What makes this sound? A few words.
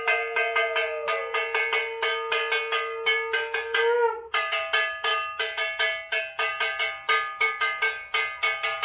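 bell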